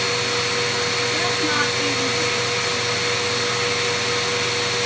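Vacuum cleaner running steadily with a constant motor whine, its hose and brush attachment being worked over a husky's fur.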